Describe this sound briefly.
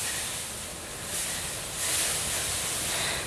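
A performer's breath sounds.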